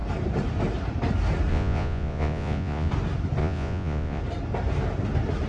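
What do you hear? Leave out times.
Passenger coach running along the track, heard from its open doorway: a steady rumble with the clickety-clack of the wheels over the rails.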